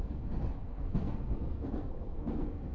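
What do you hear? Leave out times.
Meitetsu 4000 series electric train running at speed, heard from inside the car: a steady, loud rumble of wheels on rail with rapid clicks and knocks from the track.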